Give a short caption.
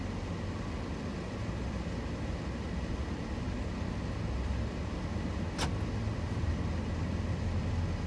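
Car driving: a steady low rumble of engine and road noise.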